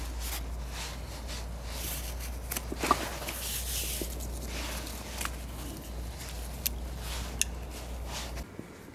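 Rustling and scraping of cord and clothing as a rope is handled, with a few sharp clicks, over a steady low rumble that cuts off abruptly near the end.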